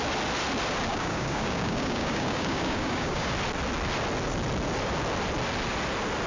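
Loud, steady wind rushing over the microphone of a camera moving fast down a zipline.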